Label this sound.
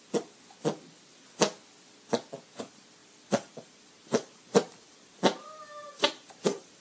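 taps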